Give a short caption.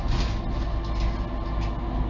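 Cabin noise of a SOR NB 12 city bus under way: steady engine and road noise with frequent rattles and knocks from the body and fittings.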